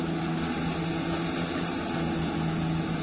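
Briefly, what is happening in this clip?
Radio-controlled hydraulic model of a CAT 336 excavator working, its hydraulic system giving a steady hum.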